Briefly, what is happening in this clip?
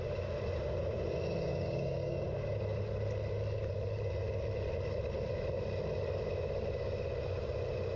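Cammed Camaro SS V8 running through its MBRP exhaust at highway speed, a steady exhaust drone with no long full-throttle rise in revs, heard close to the tail of the car.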